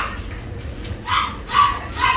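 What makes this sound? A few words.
animal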